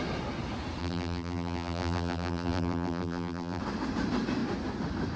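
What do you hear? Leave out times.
CSX freight train passing close by at speed, its boxcars rolling past in a steady rumble with the wheels clacking over the rail joints.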